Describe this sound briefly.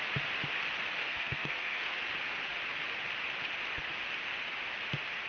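Heavy rain falling steadily, a constant hiss.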